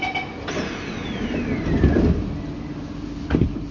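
Metro train doors closing at a station: rapid door-closing beeps stop about half a second in, then the sliding passenger doors and platform screen doors run shut with a falling whine. A heavy thud comes about two seconds in as the doors close, and a second, sharper thud comes near the end.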